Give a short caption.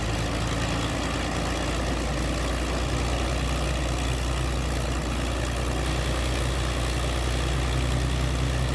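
Avro Lancaster bomber's Rolls-Royce Merlin V12 piston engine starting up.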